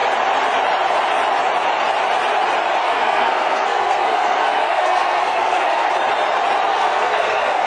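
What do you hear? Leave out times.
A steady, loud wash of crowd-like noise that holds without a break.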